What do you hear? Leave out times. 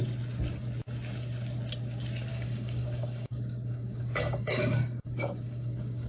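Kitchen utensils clinking and knocking against a metal cooking pot as cooked apple pieces are lifted out with tongs: scattered short clanks.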